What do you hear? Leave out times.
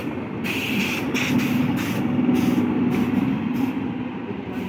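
Electric suburban local train running past and pulling away.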